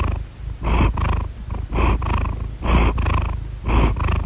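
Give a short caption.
Siamese cat purring steadily in an even, pulsing rhythm.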